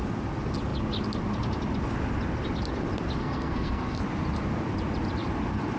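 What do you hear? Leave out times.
Outdoor background with a steady low rumble and many brief, high chirps from small birds scattered throughout.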